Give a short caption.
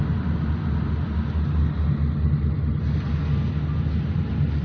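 Steady road noise of a moving car heard from inside the cabin: a low, even rumble of tyres and engine.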